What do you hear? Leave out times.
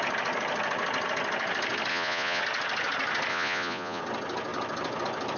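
Massey Ferguson 35X tractor's diesel engine running steadily.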